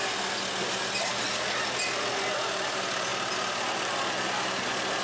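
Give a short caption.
Telehandler's diesel engine running steadily as the machine drives with a load on its boom.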